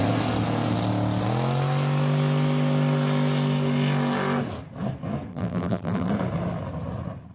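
Drag race car engine revving up in two steps and holding a steady high rev for about three seconds, then cutting off abruptly about four and a half seconds in. Broken, uneven noise with sharp dropouts follows.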